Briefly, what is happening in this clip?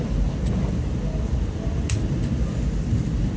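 Bonsai scissors snipping twigs and needles from a small conifer.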